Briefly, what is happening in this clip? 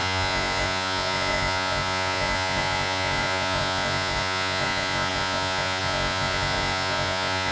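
Hand-held hair dryer running steadily, a constant rush of air with a high whine, blowing over wet watercolour swatches to dry the paint quickly.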